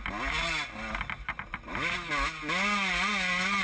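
Dirt bike engine revving while being ridden over loose dirt, its pitch rising and falling with the throttle, then held high over the last second and a half.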